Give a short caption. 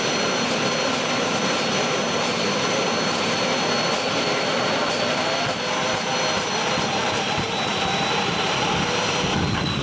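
Turbocharger on a homemade gasoline-fired combustor rig running: a steady high whine over a rushing roar of air and combustion.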